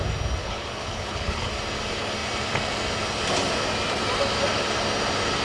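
Steam locomotive moving slowly past with a steady hiss of escaping steam over a low rumble, and a few light knocks.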